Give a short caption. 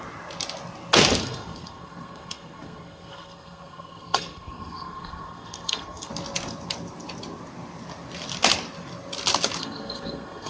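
Irregular knocks, clicks and cracks from polycarbonate roofing sheets being handled and pulled apart on a damaged canopy.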